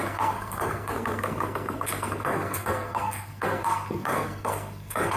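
Table tennis rally: the celluloid-type ball clicking back and forth off the bats and the table, about three hits a second, with a low steady hum underneath.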